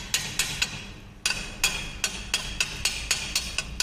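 Chipping hammer striking a fresh weld bead on 6 mm steel plate, knocking off the slag: sharp metallic taps with a short ring, about four a second, with a brief pause about a second in.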